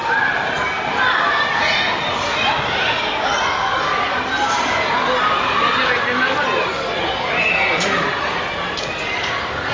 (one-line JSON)
{"title": "Children playing in schoolyard, Istanbul", "date": "2010-02-10 15:23:00", "description": "sounds of many children playing in a schoolyard", "latitude": "41.01", "longitude": "28.97", "altitude": "50", "timezone": "Europe/Tallinn"}